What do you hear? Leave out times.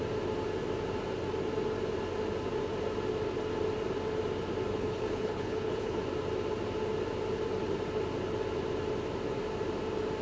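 Wind tunnel running with air blowing at about 15 m/s: a steady rush of air with a steady hum and fainter higher tones, as a 3D-printed drag turbine spins in the airflow.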